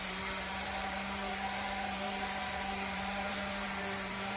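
Electric sander with 100-grit paper running steadily, sanding down a fire-damaged surface, with a constant hum and a faint high whine.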